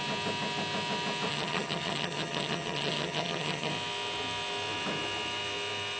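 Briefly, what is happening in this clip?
Homemade CNC hot wire foam cutter at work: its stepper motors whine and step over a steady electrical hum.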